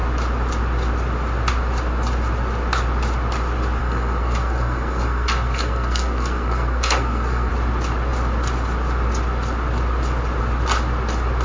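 A deck of tarot cards being shuffled by hand: soft, irregular clicks and flicks of card on card, with a few sharper snaps along the way.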